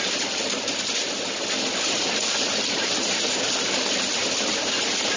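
Hail mixed with rain pelting a balcony: a dense, steady clatter of many small hits.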